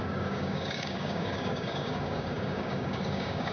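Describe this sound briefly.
Heavy diesel demolition machinery running steadily.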